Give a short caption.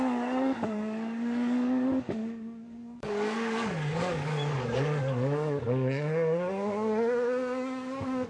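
Rally cars passing on a tarmac special stage, their engines dropping in pitch as they brake into corners and climbing again as they accelerate away, several passes one after another, with some tyre squeal.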